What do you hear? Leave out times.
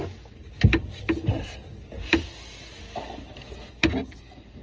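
Faucet supply hoses and fittings handled under a kitchen sink: bursts of clicking, rattling and rubbing, with scattered single clicks in between.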